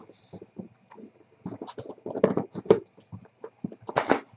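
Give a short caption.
Crinkling and crackling of plastic wrapping and cardboard packaging as a box and pack of football trading cards are torn open by hand.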